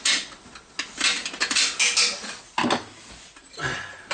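A metal tool scraping rust off the rusted metal of an old sewer drain, in several hard scraping strokes with clinks of metal.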